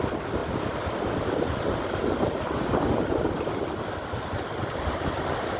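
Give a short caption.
Floodwater pouring over a stepped river weir and rushing down its face.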